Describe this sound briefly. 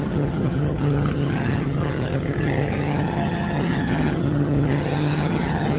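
Pit bike engine revving hard in a dirt-track race, its pitch rising and falling with the throttle, with other pit bikes' engines close by.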